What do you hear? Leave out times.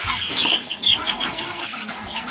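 A flock of chickens clucking and calling as they feed, a steady jumble of short high calls.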